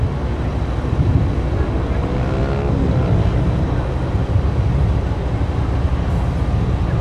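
A vehicle's engine running close by, a steady low rumble.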